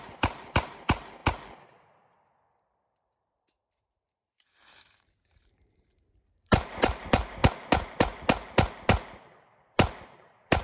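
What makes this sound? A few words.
pistol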